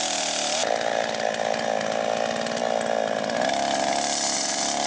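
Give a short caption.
Two-stroke chainsaw running at high revs and cutting wood, its pitch wavering and dipping as the chain loads in the cut. The sound changes abruptly a few times, as between separate cuts.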